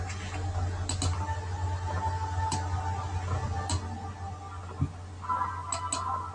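A handful of sharp, isolated clicks at irregular intervals, over a steady low electrical hum.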